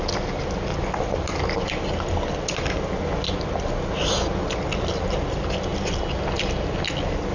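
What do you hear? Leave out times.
Close mouth sounds of a person eating instant noodles: wet chewing and lip smacks with many short sharp clicks, and a few longer slurps of noodles.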